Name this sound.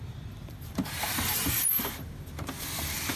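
handling noise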